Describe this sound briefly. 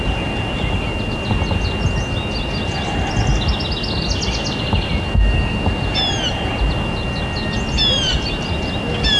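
Songbirds chirping and trilling.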